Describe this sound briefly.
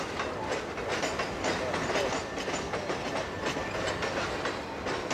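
Freight train rolling past, its car wheels clicking over rail joints in a steady run of clatter.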